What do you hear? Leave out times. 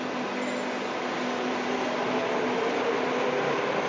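Madrid Metro Serie 5000 electric train pulling out of an underground station and gathering speed: steady rumble of wheels on rail that grows louder.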